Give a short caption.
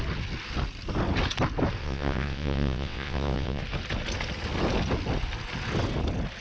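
Wind buffeting the microphone of a mountain bike's handlebar or body camera while riding dirt singletrack, over a steady low rumble of knobby tyres, with frequent knocks and rattles from the bike jolting over bumps.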